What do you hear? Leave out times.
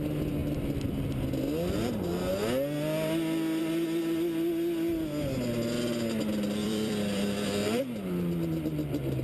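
Sport quad's engine heard from on board while riding on sand.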